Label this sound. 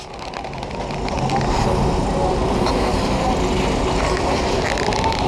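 park ambience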